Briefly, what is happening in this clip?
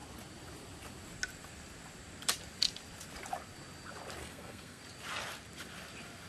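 Light handling noises.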